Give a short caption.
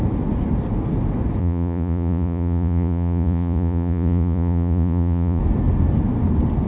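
Airliner cabin noise during descent: a steady low rumble of jet engines and rushing air, with a faint steady hum.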